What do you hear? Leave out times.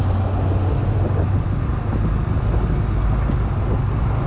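Road traffic and diesel truck engines running, heard from a moving motorcycle alongside a Hino Ranger truck, with a steady low rumble.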